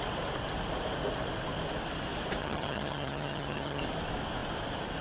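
Steady rain with scattered raindrop ticks, over a faint, steady, high chorus of distant frogs.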